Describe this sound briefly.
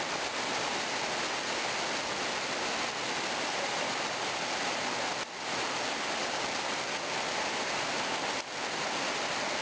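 Steady rain falling on the wet yard and patio, an even hiss with no pitch, dipping briefly a few times.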